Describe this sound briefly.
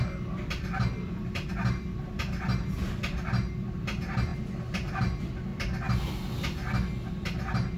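Train bell ringing in steady, evenly spaced strokes over the low rumble of a Metra commuter train pulling out of a station, with a steady hum underneath.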